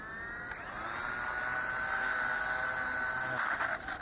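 Small RC helicopter (WLToys V922) spinning up: its electric motor and rotor rise in a climbing whine, then hold a steady high whine. Near the end a quick clatter of knocks as the model tips over and its rotor blades strike the ground, and the whine cuts off.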